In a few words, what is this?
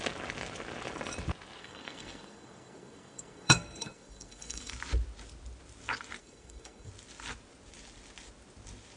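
cooking pot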